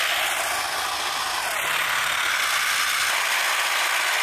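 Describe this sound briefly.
Brushless-motor-driven, 3D-printed PLA gearboxes of a tracked tank running steadily with a loud, even gear noise. The gears are flat, straight-cut rather than helical, which is why they are so noisy.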